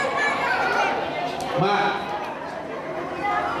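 A seated crowd of many voices chattering at once in a large hall, with a man's voice on a microphone speaking a single word about two seconds in and again near the end.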